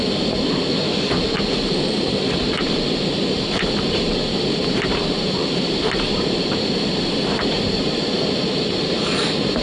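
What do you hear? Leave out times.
A kitchen knife slicing oranges on a wooden cutting board.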